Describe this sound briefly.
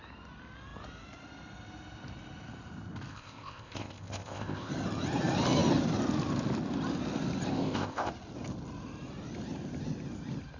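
Thunder Tiger e-MTA radio-controlled electric monster truck driving about, its motor whine rising and falling as it speeds up and slows.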